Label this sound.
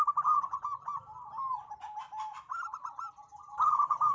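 zebra dove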